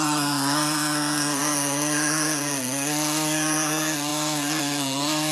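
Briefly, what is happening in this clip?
Stihl multi-tool power head with its edger attachment running as the blade slices a line through thick turf, the engine note rising and dipping with the load.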